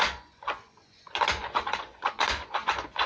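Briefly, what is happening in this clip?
Toy spin art machine spinning, its plastic mechanism rattling with a loud, dense clicking in three bursts, with short pauses between.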